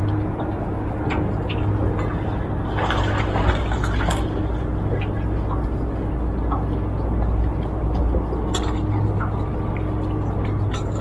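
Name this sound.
boat motor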